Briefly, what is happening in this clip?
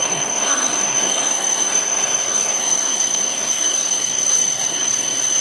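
Coupled E6 Komachi and H5 Hayabusa shinkansen slowing to a stop at the platform.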